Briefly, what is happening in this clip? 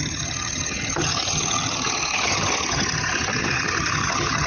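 Small DC motor of a homemade toy boat switching on and whirring loudly with its propeller spinning in air.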